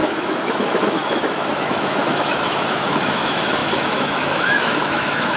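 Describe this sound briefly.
Miniature ride-on railway train rolling along its small-gauge track, heard from one of the riding cars: a steady rolling noise from the wheels on the rails.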